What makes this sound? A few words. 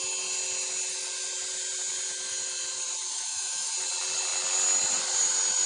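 RC helicopter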